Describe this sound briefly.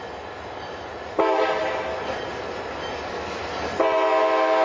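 CSX diesel freight locomotive's horn sounding four blasts for a grade crossing, the third shorter than the others. After the last blast the locomotives' engines and wheels on the rails grow loud as the lead units pass close by.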